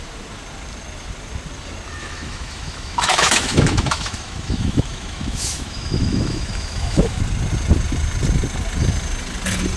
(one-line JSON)
{"title": "Perchel Sur, Málaga, Málaga, Espanja - Asking the way, walking around", "date": "2007-12-23 17:01:00", "description": "Walking to the bus station in a peaceful area.", "latitude": "36.71", "longitude": "-4.43", "altitude": "11", "timezone": "Europe/Madrid"}